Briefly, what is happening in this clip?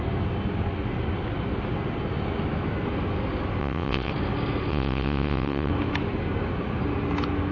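Steady low rumble and hiss of outdoor machinery and air.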